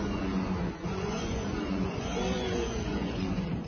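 Car engine revving up and down several times, its pitch rising and falling, heard from inside the cabin.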